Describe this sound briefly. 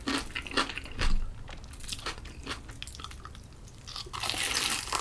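Close-miked chewing and crunching of crispy fried chicken: the batter crackles in quick, irregular bursts as it is bitten and chewed, with louder crunches now and then.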